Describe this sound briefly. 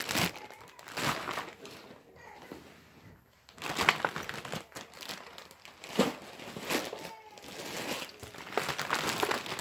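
Close rustling and crinkling in irregular bursts, things being handled right against the microphone.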